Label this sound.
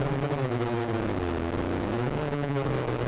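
quadcopter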